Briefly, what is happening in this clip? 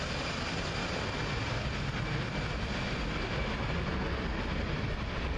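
Airbus A320's twin jet engines spooling up for take-off.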